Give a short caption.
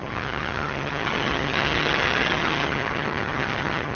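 Airflow rushing over the camera's microphone on a tandem paraglider in flight: a steady rushing noise that swells a few times.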